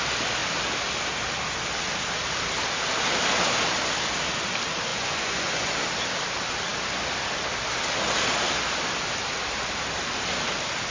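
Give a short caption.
Wind and water rushing around a sailing boat under way.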